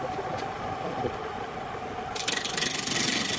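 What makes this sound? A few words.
wood lathe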